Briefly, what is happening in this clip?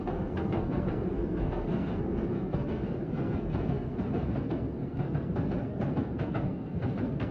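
JR West 227 series electric train crossing a steel truss railway bridge: a steady rumble with repeated wheel clacks.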